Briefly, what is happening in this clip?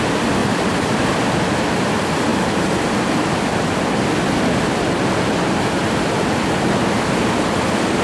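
Steady, loud rush of whitewater rapids, an even wash of water noise without breaks.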